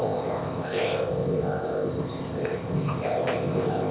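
A person chewing a mouthful of pasta, with faint mouth sounds and a soft click about a second in.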